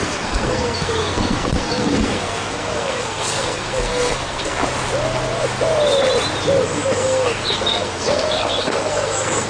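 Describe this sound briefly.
Cooing birds calling over and over, short low arched calls following one another closely, with faint high chirps of small birds and a low steady hum beneath.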